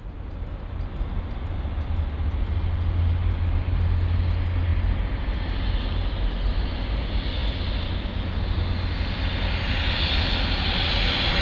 中山區大佳里, Taipei City - Aircraft flying through
Aircraft flying through
Please turn up the volume a little.
Binaural recordings, Zoom 4n+ Soundman OKM II